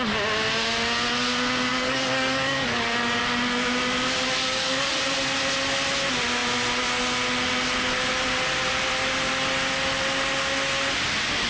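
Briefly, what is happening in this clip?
Open-wheel race car's engine recorded onboard.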